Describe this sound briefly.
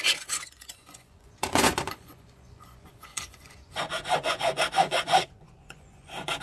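Flat hand file being stroked back and forth across the edge of a 95% silver tube, in three bursts of quick strokes with short pauses between.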